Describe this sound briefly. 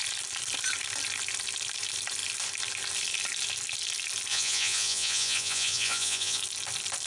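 Slit green chillies sizzling in hot mustard oil with yellow mustard seeds in a kadhai: a steady crackling hiss with occasional sharp pops.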